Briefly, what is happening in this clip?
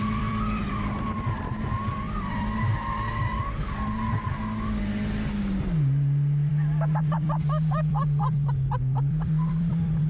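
Turbocharged Chevrolet Chevette engine revving up and down under throttle while the tyres squeal continuously through a drift.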